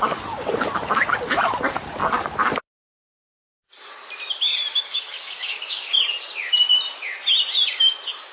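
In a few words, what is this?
goose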